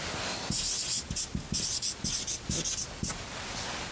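Marker pen writing on a whiteboard: a run of short, squeaky strokes over about two and a half seconds as a number is written and underlined.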